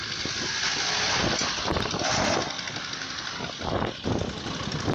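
Road traffic going by close at hand: cars and a truck driving past on the highway. The noise swells about two seconds in, eases, then grows louder again near the end.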